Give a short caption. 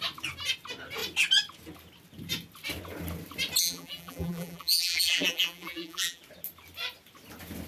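Aviary birds chirping.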